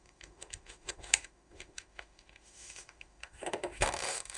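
Razor-blade utility knife cutting a rubber stabilizer plug: a run of small clicks and scratches, one sharper click about a second in, and a denser scraping near the end.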